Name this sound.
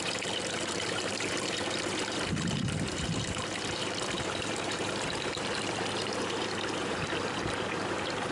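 ambient noise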